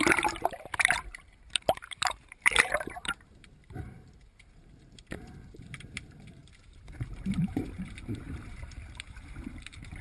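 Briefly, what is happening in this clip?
Water heard through a camera held underwater: muffled gurgling and sloshing.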